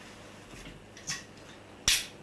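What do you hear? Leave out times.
A handful of sharp clicks and knocks from objects being handled on a table, about five in all.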